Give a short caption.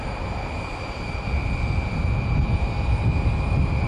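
Beechcraft 400A's twin Pratt & Whitney JT15D turbofans spooling down after shutdown, a whine falling steadily in pitch.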